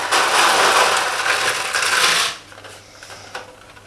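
Smarties rattling and clattering on thin plastic plates as a handful is tipped together and mixed. The rattle stops about two and a half seconds in, leaving a few light clicks.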